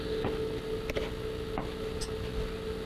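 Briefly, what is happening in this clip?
Steady electrical hum over a blank stretch of tape.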